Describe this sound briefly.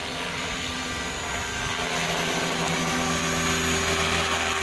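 Align T-Rex 500 electric radio-controlled helicopter flying, a steady high whine of its motor and gears over the buzz of the rotor blades, with the pitch gliding as it manoeuvres.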